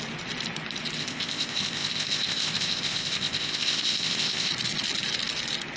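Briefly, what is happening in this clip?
Foil wrapper crinkling as it is handled and unwrapped by hand, in two spells.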